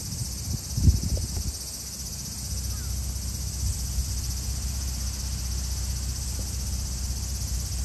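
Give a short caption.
Steady high-pitched chorus of insects.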